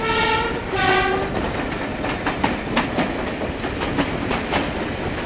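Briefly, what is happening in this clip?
Class 31 diesel locomotive with its English Electric 12SVT engine hauling a train through a tunnel, heard from a carriage window: a steady heavy rumble of engine and wheels.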